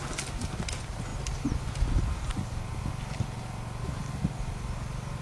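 A horse's hoofbeats cantering on a sand arena surface, heard as soft, uneven thuds, with a single sharp click about halfway through.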